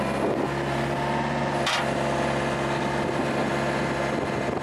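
Vehicle engine idling steadily, with a single sharp knock about two seconds in.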